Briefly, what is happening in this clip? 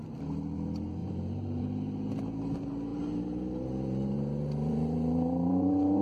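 Toyota RAV4's engine accelerating hard in one long pull, heard from inside the cabin.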